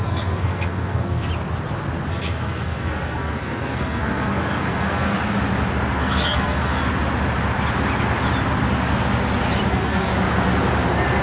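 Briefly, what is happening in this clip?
Diesel freight locomotives running with a low, steady engine hum as the train crawls out of the yard.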